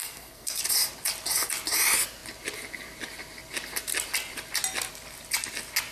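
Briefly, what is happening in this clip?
Close-miked chewing of a mouthful of rice vermicelli, herbs and grilled beef short rib.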